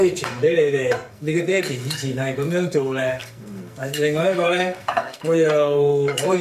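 A man speaking in Cantonese, with a few light clinks of cutlery and dishes.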